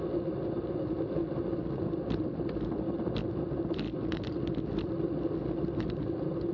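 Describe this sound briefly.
Steady rumble of road and wind noise from a racing bicycle rolling along with a group of riders, heard through an action camera's microphone, with scattered sharp clicks and knocks.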